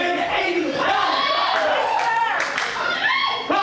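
A man preaching in a loud, excited voice through a microphone and PA, his pitch swooping up and down.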